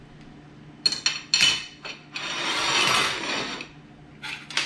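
Metal forks clinking and scraping on ceramic plates: a few sharp clinks a little after a second in, a longer scrape in the middle, and two more clinks near the end.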